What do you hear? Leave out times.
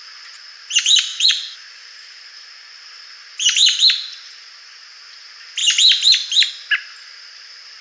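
American robin giving its high, thin "squeep" call, a call whose function is uncertain.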